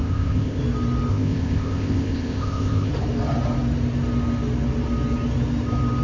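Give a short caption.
Wheeled excavator's diesel engine running steadily while its warning alarm beeps over and over at an even pace on one high note.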